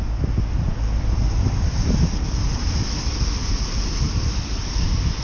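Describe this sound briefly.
Wind buffeting the microphone of a camera on a moving bicycle: a loud, uneven low rumble over a steady high hiss.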